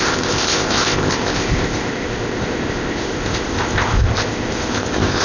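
Light rustling and crinkling as a plastic sleeve is pulled off a rolled diamond-painting canvas, then the stiff canvas rustling as it is unrolled near the end.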